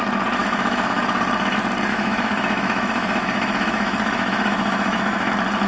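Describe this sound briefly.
Small Ringbom Stirling engine running steadily on its spirit-lamp flame, a fast, even mechanical whir from its pistons and propeller.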